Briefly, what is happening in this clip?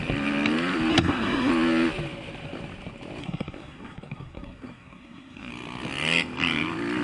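Motocross bike engine pulling hard, its pitch climbing again and again in four loud stretches, with the throttle backed off in between.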